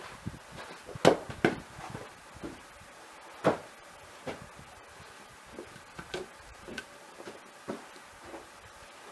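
Wooden knocks and thumps from a log being handled onto a wooden sawhorse. Two sharp knocks come about one and a half seconds in, then a heavier thump about three and a half seconds in as a short log round lands on the ground. Lighter scattered knocks and footsteps follow.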